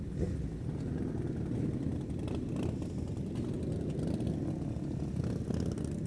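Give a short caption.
Several motorcycles running at low speed as a group pulls away together, over the steady sound of a Honda CBR1000RR Fireblade's inline-four engine moving slowly among them.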